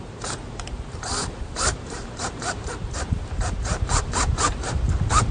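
Cordless drill driving a pocket-hole screw into particle board, heard as a series of short rasping bursts of the screw grinding into the board. The bursts come faster in the second half, about four or five a second.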